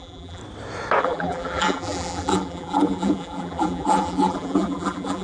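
Chisel blade scraping dried glue off the edge of a wooden veneer-hammer head. A run of short, faint scraping strokes begins about a second in.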